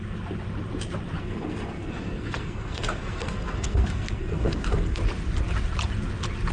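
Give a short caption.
Wind and water against a drifting boat's hull make a steady low rumble.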